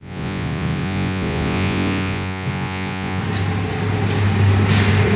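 A motor running with a steady low hum that grows a little louder towards the end. The sound cuts out for a moment less than half a second in.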